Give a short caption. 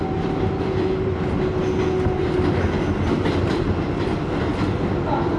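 New York City Subway 7 express train running at speed, heard from inside the car as it runs through a station without stopping. Steady wheel-on-rail rumble with a held motor whine and scattered rail-joint clicks.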